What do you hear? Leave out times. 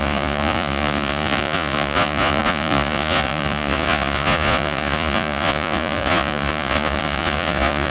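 Steady, unbroken noise of a stone crushing and screening plant running: crushers, vibrating screens and conveyor belts working andesite, with a faint hum under the rumble.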